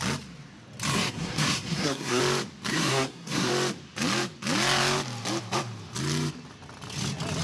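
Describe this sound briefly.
Mega truck engine revving hard in repeated bursts, its pitch climbing and dropping over and over, with many sudden cut-offs as the throttle snaps shut.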